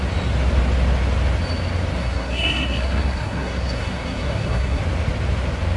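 A steady low rumble of background noise with a faint hiss, and a couple of faint short high tones about two and a half seconds in.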